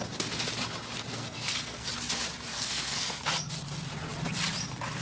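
Hands crumbling a gritty sand-cement block, with dense crackling, crunching and grit pouring back into a basin of crumbs. A low hum comes and goes beneath it.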